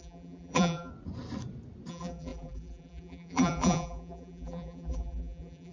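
A spoon clinking against a ceramic bowl as skyr is spooned into it: three sharp, ringing clinks, one about a second in and two close together near the middle, with quieter handling sounds between.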